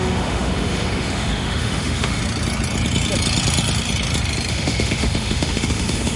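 A vehicle engine idling steadily, with a fast, even throb, and voices in the background.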